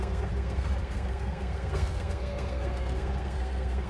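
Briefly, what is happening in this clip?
Kubota SVL65 tracked skid steer's diesel engine running.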